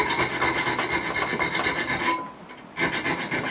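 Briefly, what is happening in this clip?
Small needle file rasping back and forth across the steel spine of a knife blade held in a vise, cutting decorative notches: five bursts of quick strokes with short pauses between them, the blade giving a metallic ring under the rasp.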